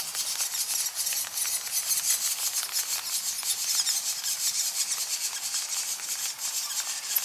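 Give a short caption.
Steady patter of rain and drizzle: many small drops tapping on leaves and bark, a dense crackling hiss that swells and eases.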